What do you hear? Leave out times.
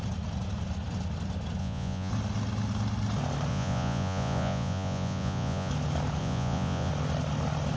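Dassault Flamant's piston engines running with propellers turning.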